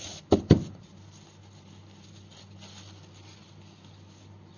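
Two quick knocks against a tabletop about half a second in, from hands handling folded kitchen paper towel. After that, a quiet room with a faint steady low hum.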